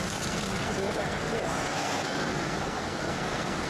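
Car driving on a snow-covered road, heard from inside the cabin: steady road and engine noise that swells about halfway through.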